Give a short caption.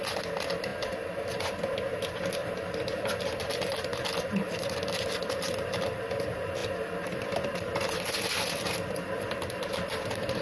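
Plastic sauce sachets crinkling as they are handled.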